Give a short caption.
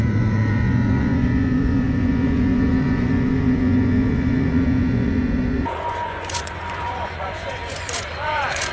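Steady low drone of jet engines heard from inside an airliner cabin.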